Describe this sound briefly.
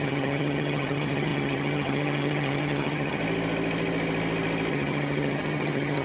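Heavy diesel engine of earthmoving equipment working under load.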